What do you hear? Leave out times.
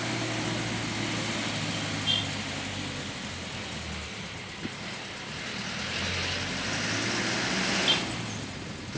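Road vehicle's engine running while driving, heard from aboard, its pitch rising and falling as it speeds up and slows, over steady road noise. A few sharp knocks or rattles stand out.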